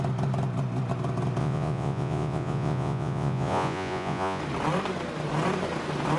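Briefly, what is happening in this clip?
2019 Polaris Patriot 850 snowmobile's two-stroke twin-cylinder engine breathing through a GGB Mountain Can aftermarket silencer.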